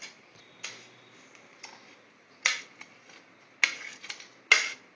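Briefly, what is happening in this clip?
A metal spoon clinking against a ceramic plate and bowl as chopped tomatoes are scraped into the bowl.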